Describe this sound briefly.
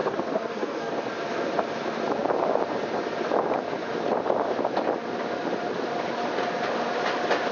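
Electric suburban train (elektrichka) running, heard from the carriage window.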